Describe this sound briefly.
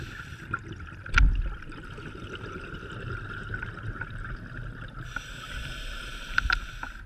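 Scuba diver's breathing heard underwater through a regulator.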